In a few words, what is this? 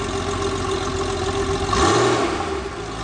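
car engine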